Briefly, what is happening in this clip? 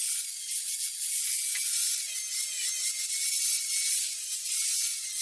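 Straight die grinder with a small abrasive wheel spinning at high speed against steel parts, a high wavering whine over a hissy grinding noise.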